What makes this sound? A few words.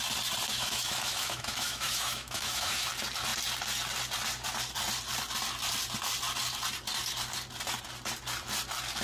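pepper mill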